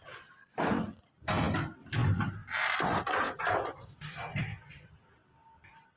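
A run of knocks and clatters from steel kitchen utensils and the lid of a metal storage bin being handled, busiest in the middle and dying away near the end.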